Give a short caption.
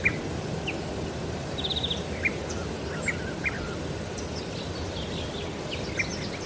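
Small birds chirping in scattered short calls over a steady low background rumble.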